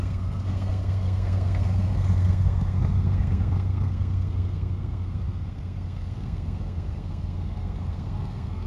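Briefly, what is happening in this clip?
Engines of WWII German military vehicles driving past one after another on a dirt track.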